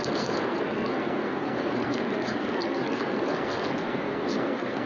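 Computer keyboard keys clicking in a short run of typing near the start, then a single click or two later on, over a steady faint hiss.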